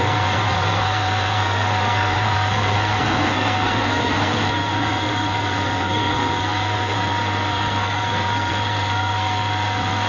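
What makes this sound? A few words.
lathe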